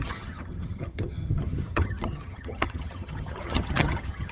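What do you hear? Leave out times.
Sounds of a small boat at sea: a steady low rumble with water noise and scattered clicks and knocks.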